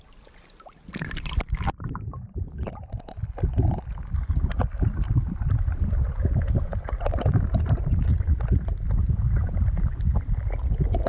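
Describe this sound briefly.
Water sloshing and gurgling around an action camera held under a river's surface: a dense, muffled rumble with scattered crackles.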